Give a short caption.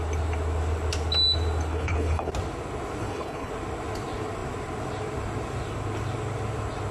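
Portable induction cooktop humming steadily under a lidded wok of asam pedas broth heating toward the boil.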